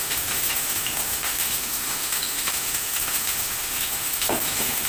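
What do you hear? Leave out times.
Chopped onion and garlic frying in hot mustard oil in a karahi: a steady sizzle with many small crackles.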